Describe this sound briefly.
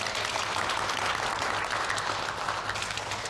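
A group of people applauding: dense, continuous hand clapping.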